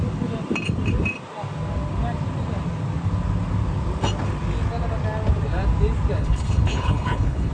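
Steady low rumble of street traffic, with glass tumblers clinking a few times: once about a second in, again around four seconds, and a quick cluster near the seven-second mark.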